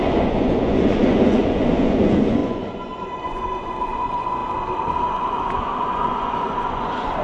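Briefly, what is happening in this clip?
Metro rapid-transit train approaching and passing close by a platform, growing steadily louder.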